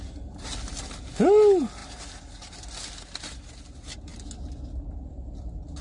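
Aluminium foil burger wrapper crinkling and rustling as it is unwrapped by hand. About one and a half seconds in comes a short hummed note from a man's voice, rising then falling, which is the loudest sound.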